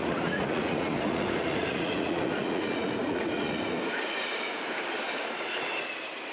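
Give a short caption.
Double-stack intermodal freight train's well cars rolling steadily past close by, wheels clicking over rail joints, with faint wheel squeal.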